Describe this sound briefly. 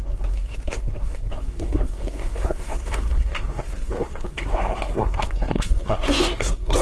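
Close-up eating sounds of roast chicken: biting and chewing the meat and skin, with tearing of the meat by hand. Dense, irregular crackly clicks run throughout.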